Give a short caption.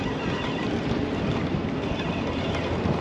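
Steady wind rushing over the microphone, with a spinning reel being cranked to wind in fishing line.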